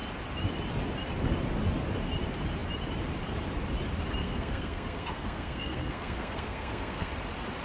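Thunderstorm: steady rain falling, with a low rumble of thunder swelling about half a second in and easing off a couple of seconds later. A faint high chirp repeats about twice a second over the rain.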